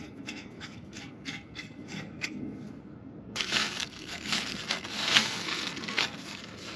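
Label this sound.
rustling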